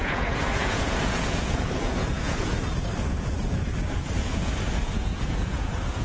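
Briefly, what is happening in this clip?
Wind buffeting the microphone: a loud, steady low rumble.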